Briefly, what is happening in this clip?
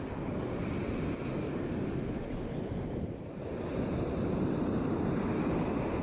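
Ocean surf breaking and churning around a wader, with wind buffeting the microphone.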